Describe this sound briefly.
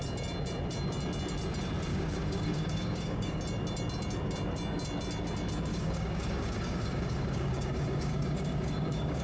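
Railroad crossing signal bells ringing steadily while a slow switching train moves through the crossing.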